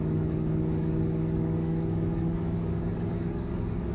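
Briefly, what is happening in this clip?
Ford Mustang 4.6-litre V8 running under way, heard from inside the cabin.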